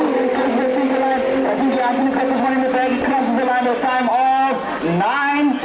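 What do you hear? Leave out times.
Race car engines at a drag strip start line, running steadily with a deep rumble.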